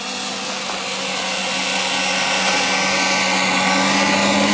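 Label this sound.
snowmobile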